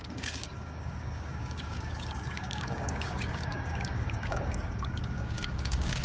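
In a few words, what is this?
pearls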